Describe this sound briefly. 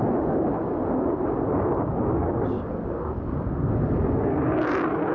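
F-35A Lightning II's single F135 afterburning turbofan running hard, a loud, rough jet rumble that rises and falls as the fighter maneuvers.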